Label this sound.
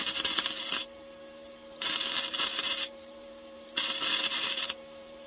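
MIG welder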